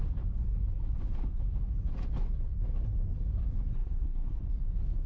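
Loud, steady low rumble of a road vehicle on the move.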